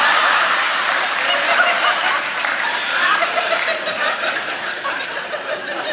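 A large congregation laughing and applauding, a dense mass of many voices and clapping that slowly dies down.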